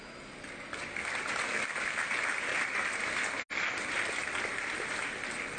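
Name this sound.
applause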